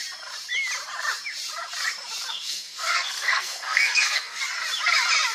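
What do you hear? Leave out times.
Turquoise-fronted parrot (Amazona aestiva) calling: a rapid, unbroken run of short squawks and chattering notes.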